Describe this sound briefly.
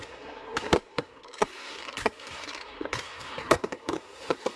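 Fireworks display.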